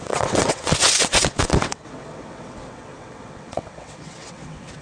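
Handling noise on a phone's microphone: rustling and a quick run of sharp knocks and taps for about two seconds as the phone is gripped and moved, then a couple of faint clicks.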